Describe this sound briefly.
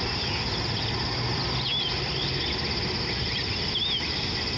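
Steady high-pitched insect drone, with short chirps scattered irregularly over it.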